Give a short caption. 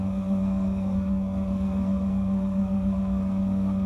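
Outboard motor running steadily at speed, the boat up on plane, with a steady pitch and a brief dip in level late on. A low flickering rush of wind and water sits underneath.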